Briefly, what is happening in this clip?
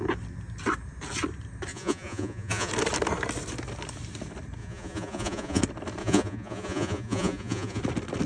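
A drywall knife scraping and stirring quick-set 20-minute joint compound with water in a metal mud pan, with many short sharp scrapes and taps against the pan.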